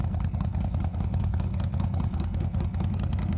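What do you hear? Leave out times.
A V-twin motorcycle engine idling steadily, its exhaust pulses even and unbroken throughout.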